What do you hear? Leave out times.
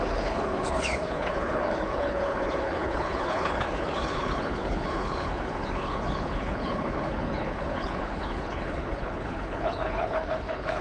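Boeing 777-300ER's GE90 jet engines heard from off the runway during the landing rollout.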